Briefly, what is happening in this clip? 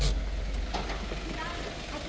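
Vehicle engine running with a low steady rumble, heard from inside the cab.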